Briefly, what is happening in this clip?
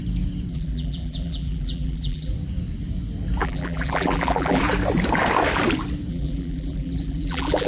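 Hooked mrigal carp splashing at the water's surface while it is pulled in on a hand line. The splashing comes in several bursts.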